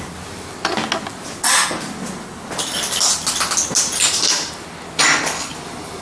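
Footsteps crunching over broken ceramic tiles and plaster rubble, with irregular clinks and scrapes of shards underfoot.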